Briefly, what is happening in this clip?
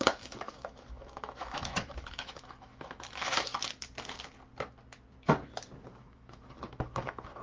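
Trading-card boxes and foil-wrapped packs being handled on a table: irregular taps, slides and crinkling of cardboard and foil, with a few sharper knocks as boxes are set down.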